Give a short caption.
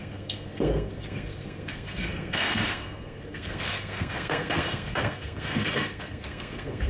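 Bar tools clinking and knocking: a steel jigger, a metal cocktail shaker tin and glass bottles handled and set down on the bar. The clinks are scattered.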